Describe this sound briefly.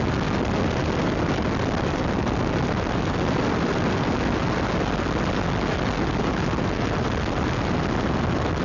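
Ultralight (microlight) aircraft in flight: steady engine noise mixed with wind rushing over the microphone.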